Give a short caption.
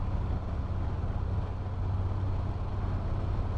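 Triumph TR6's straight-six engine running steadily at cruising speed, heard from inside the cockpit, with wind and road noise over it.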